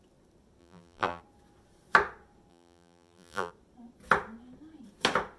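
Kitchen knife chopping ripe persimmon on a wooden cutting board: five sharp knocks of the blade hitting the board, spaced about a second apart.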